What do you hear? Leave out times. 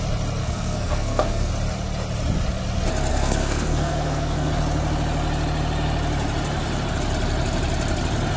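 A John Deere 5310 tractor's three-cylinder diesel engine running under load as it works through loose river sand.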